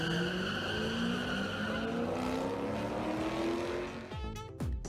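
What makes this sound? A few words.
race car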